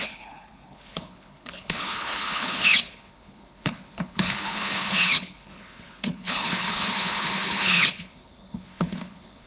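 Cordless drill-driver driving and tightening screws into the steel chair legs, in four short runs of about one to two seconds each. The motor's pitch drops at the end of each run as the screw pulls tight. Small handling clicks come between the runs.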